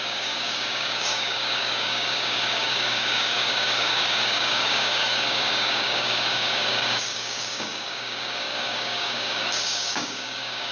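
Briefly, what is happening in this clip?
Table saw blade cutting into a log held in a TC 300 tenon cutter, shaping a square-shoulder tenon: a steady sawing of wood with a thin steady whine.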